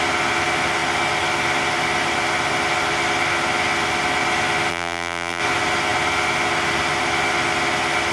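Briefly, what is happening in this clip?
Laboratory densification press machinery running with a steady hum, several held tones over an even hiss.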